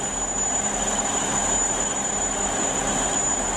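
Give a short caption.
A freight train of empty flat wagons rolls past with a heavy rumble of wheels on the track.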